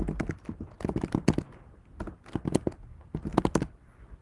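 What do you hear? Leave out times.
Typing on a computer keyboard: irregular bursts of quick keystrokes as a long terminal command is entered, with short pauses between the bursts.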